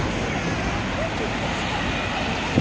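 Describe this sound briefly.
Street ambience: steady low traffic noise from cars on the road.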